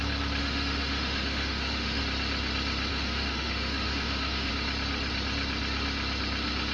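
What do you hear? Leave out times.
Car engine idling unevenly with an annoying noise.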